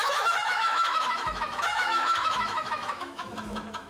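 Several people laughing loudly. One shrill voice holds a long squeal that slowly falls in pitch.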